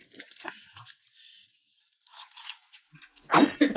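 Soft clicks and mouth sounds of eating noodles at a table. About three and a half seconds in, a man laughs loudly in three quick bursts.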